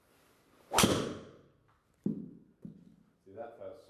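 Driver striking a golf ball off a tee: a brief swish of the downswing, then one loud, sharp crack with a short ring. The ball is struck about 10 mm toward the toe and 9 mm high on the face, which the players judge an effectively solid strike. Two lighter knocks follow about a second later.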